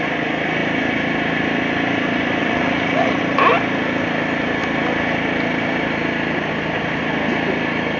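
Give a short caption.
A steady engine-like drone runs throughout.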